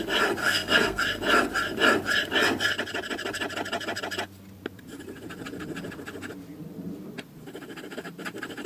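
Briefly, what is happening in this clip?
Steel plane iron scraped back and forth on a wet sharpening stone.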